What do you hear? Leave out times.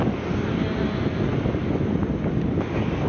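Wind rushing over the microphone of a moving motor scooter, a steady loud rumble with no breaks, with the scooter's own running and road noise mixed in beneath.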